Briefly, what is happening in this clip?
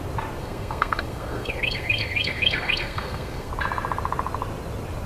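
Bird calls in woodland.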